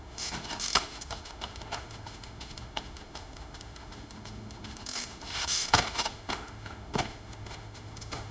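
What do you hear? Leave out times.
Trials bike hopping on a rock boulder: irregular sharp knocks and rattles as the tyres and frame land and the chain and parts clatter, in two main flurries with a few single knocks between.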